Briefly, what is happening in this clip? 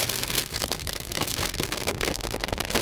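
A thin plastic food wrapper being handled and crumpled by hand: a continuous rustle of crinkling plastic packed with small crackles.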